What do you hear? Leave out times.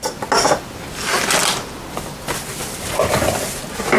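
A camera lens and its soft pouch being handled and set down on a desk.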